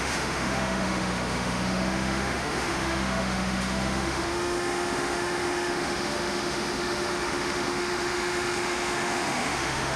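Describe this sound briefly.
Diesel engine of a red Romanian farm tractor running steadily under load while driving a corn chopper, its note shifting a few times.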